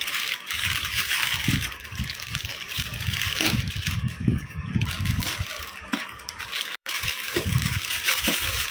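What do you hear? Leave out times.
Shiny plastic gift wrap crinkling and rustling as a child's hands tear it open off a box, in a dense, irregular crackle.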